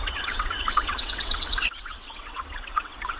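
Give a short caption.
Birdsong.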